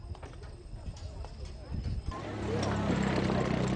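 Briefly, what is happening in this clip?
Outdoor scrapyard ambience: a low rumble with a few scattered knocks.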